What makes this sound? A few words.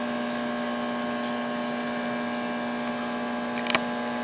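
aquarium pump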